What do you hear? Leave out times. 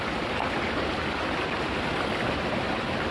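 Water of a shallow stream running over stones.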